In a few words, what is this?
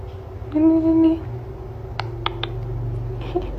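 caster wheels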